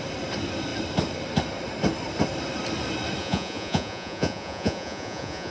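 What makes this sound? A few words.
train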